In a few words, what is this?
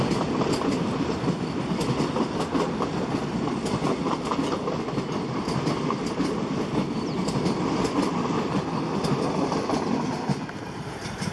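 train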